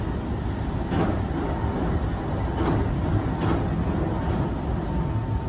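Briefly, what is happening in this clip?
Hankyu 7000-series electric train running at speed, a steady rumble of wheels on rail heard from inside the front car.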